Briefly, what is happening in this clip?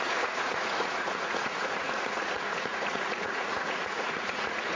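Audience applauding after a brief hush.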